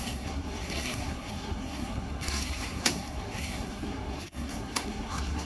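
A person biting into and chewing a piece of aji fry (breaded fried horse mackerel), small sharp crunches and clicks scattered through, over a steady low room hum.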